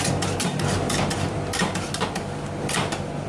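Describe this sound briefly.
Two metal spatulas chopping and scraping ice cream mixture on a stainless steel cold plate.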